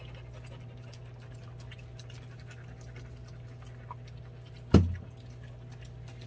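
Jindo dog panting, with one sudden loud thump about four and a half seconds in.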